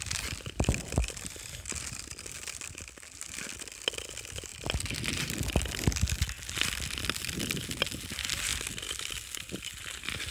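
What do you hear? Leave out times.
Ice skates scraping and gliding over natural ice, with dense crackling and crunching from the blades.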